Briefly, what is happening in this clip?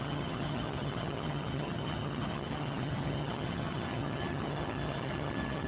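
E3 series 2000 Shinkansen train standing at the platform, its equipment giving a steady hiss with several steady high-pitched whines.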